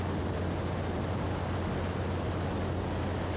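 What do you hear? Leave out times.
Gyrocopter in steady cruise: the engine and pusher propeller drone evenly, a low hum under a constant rush of wind, as picked up by a camera mounted on the aircraft.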